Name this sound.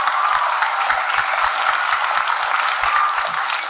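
applause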